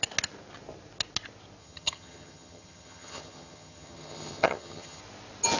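A few light, sharp clicks of a metal spoon against a glass mixing bowl as honey is spooned onto berries. The loudest click comes a little before the end, followed by a brief clatter.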